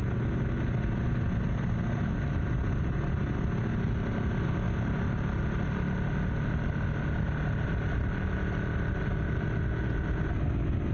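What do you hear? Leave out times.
Ducati Scrambler's air-cooled L-twin engine through a Termignoni full-system exhaust, running steadily at motorway cruising speed.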